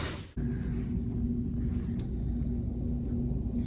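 Steady low rumble of city background noise with a faint constant hum, heard from a high-rise hotel window; it starts suddenly about half a second in.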